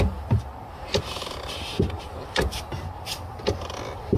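Clutch pedal of a 2010 Audi S4 pushed down and let back up by hand, giving about seven sharp clicks and knocks at uneven intervals. This is a check that the freshly bled clutch hydraulics have pedal pressure again.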